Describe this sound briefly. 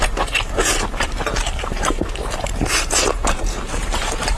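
Close-miked eating: a person biting, tearing and chewing sauce-covered meat held in gloved hands, with many irregular sharp wet clicks.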